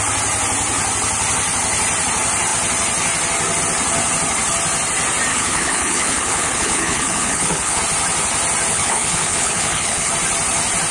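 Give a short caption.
Sawmill band saw running and cutting through round logs, a steady machine hum with a constant high hiss.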